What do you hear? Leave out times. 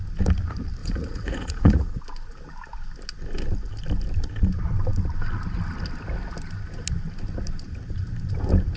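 Underwater sound picked up by a camera mounted on a speargun: uneven low water noise with scattered clicks and knocks.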